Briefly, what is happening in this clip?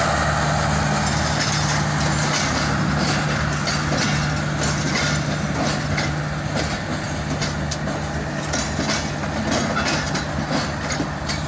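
Pakistan Railways passenger coaches of a departing express train rolling past, their wheels clicking over the rail joints, over a steady low hum.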